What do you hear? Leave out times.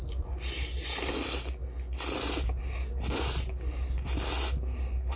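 A person slurping cold spicy bibim noodles off chopsticks.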